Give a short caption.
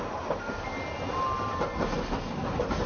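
Hiroshima Electric Railway 570-class tram No. 582 running along street track, heard from inside its cab: a steady rumble of wheels on rail with scattered clacks and knocks.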